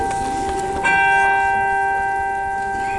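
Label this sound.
bell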